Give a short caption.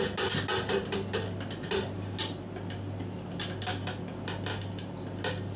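Scattered light knocks and clinks of kitchenware.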